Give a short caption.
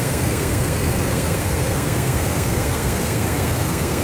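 River rapids rushing over and between rocks.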